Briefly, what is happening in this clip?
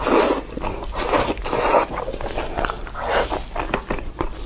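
Close-miked eating sounds of sticky braised meat being bitten and chewed: wet chewing and smacking.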